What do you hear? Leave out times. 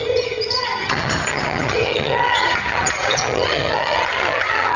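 Basketball game on a hardwood court: a ball bouncing and many short knocks of play, with players' and spectators' voices calling out, echoing in a large sports hall.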